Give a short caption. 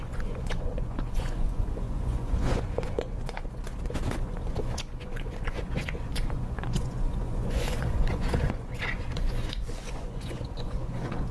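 Close-miked eating of a soft cream box cake: wet chewing and lip-smacking clicks, with a plastic spoon scraping the plastic box.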